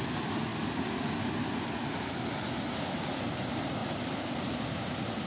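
Floodwater pouring over a reservoir spillway: a loud, steady, deep rush of churning whitewater.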